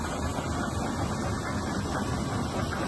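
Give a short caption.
100 TPH jaw crusher plant running: the jaw crusher breaking stone fed in from loaded conveyor belts, a loud, steady mechanical noise with no let-up.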